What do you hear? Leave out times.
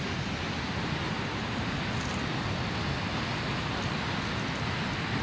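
Ocean surf breaking and washing up on a sandy beach as a steady rushing noise, with wind on the microphone.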